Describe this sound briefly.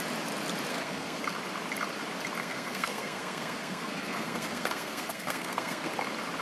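Steady rush of a shallow rocky stream flowing over stones.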